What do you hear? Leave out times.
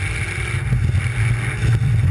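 Demolition derby car's engine running loud through two open exhaust pipes standing up through the hood, its note rising and falling with the throttle as the car manoeuvres, with brief dips in level a few times.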